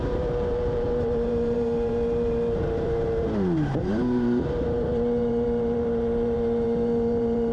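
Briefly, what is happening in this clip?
Suzuki GSX-R1000 inline-four through dual Akrapovic silencers, running at steady road speed.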